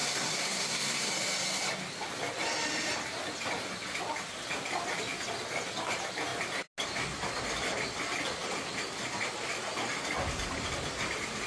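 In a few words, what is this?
electric motor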